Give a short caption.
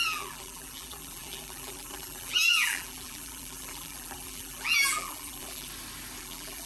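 Very young kitten meowing over and over while it is being bathed.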